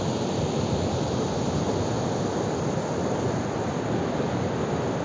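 Fast mountain river rushing over boulders: a steady, even rush of white water.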